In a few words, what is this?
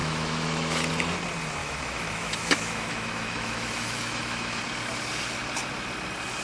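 vehicle engine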